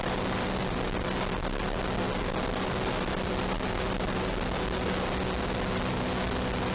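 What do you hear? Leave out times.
Open-cockpit microlight trike in flight: its engine and propeller run at a steady cruise, a constant droning hum under heavy wind rush on the microphone.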